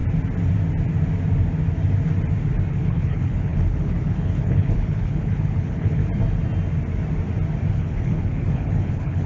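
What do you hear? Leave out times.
John Deere S690 combine heard from inside its cab while harvesting wheat and unloading on the go: a steady low rumble from the engine and the threshing machinery, with a faint steady hum above it.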